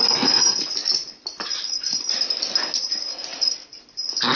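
An adult dog and a young puppy play-fighting, growling and huffing in bursts, with a short pause about three and a half seconds in.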